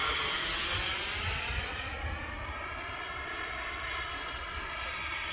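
Model jet's K45G4 turbine engine passing close overhead in flight: a loud jet whine and rush whose tone sweeps down and back up as it goes over. It eases off a little midway, then builds again near the end.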